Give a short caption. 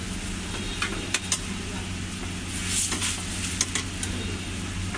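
Rotis frying in oil on a flat iron tawa: sizzling, with a steel spatula scraping and tapping the griddle in scattered sharp clicks, over a steady low hum.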